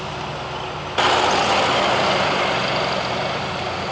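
Steady low hum of a motor vehicle's engine idling. About a second in, a louder, even rushing noise starts abruptly.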